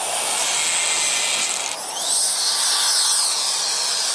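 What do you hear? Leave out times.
Radio-control model F-4 Phantom jet flying a fast low pass.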